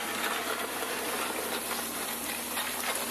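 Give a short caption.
JCB loader's diesel engine running steadily, with irregular clanks and scrapes from the bucket loading and pushing material.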